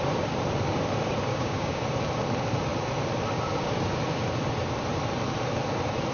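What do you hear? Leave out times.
Steady whirring drone of a camper's air conditioner running on low, drawing about 1,200 watts from a portable power station.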